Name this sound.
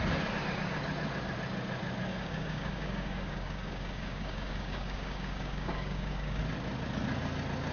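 diesel engine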